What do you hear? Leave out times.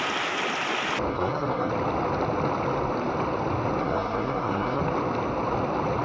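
Shallow rocky stream running steadily over a small cascade of stones close by, an even splashing and gurgling of water.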